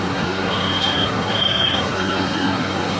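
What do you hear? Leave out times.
Steady running noise inside a Solaris Urbino 18 articulated city bus, with a low constant hum.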